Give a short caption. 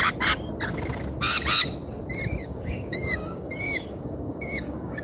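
Rainbow lorikeets and other birds calling at a seed feeder.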